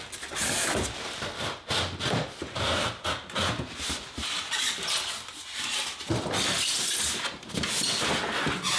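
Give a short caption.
Cardboard packaging being handled and opened: irregular scraping, rustling and knocks as a large shipping box is moved, its flaps opened and smaller boxes lifted out.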